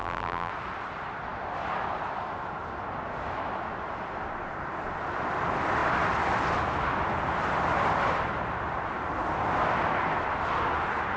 Pont sur, Mouxy, France - Fureur
La fureur de la circulation automobile sur l'A41 depuis le pont de Mouxy, micros orientés vers le Sud. Je m'étais allongé sur le trottoir pour protéger les micros du vent du Nord, ce qui a inquiété à juste titre un cycliste de passage, nous avons beaucoup parlé des bruits, cette autoroute est quand même une énorme nuisance pour le voisinage, quand on a connu comme c'était avant il y a de quoi se poser des questions.
Auvergne-Rhône-Alpes, France métropolitaine, France